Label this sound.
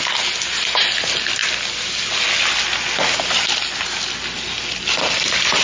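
foam beads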